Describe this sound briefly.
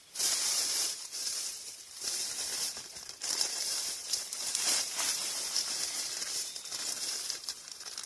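Plastic bags rustling and crinkling as hands rummage through them.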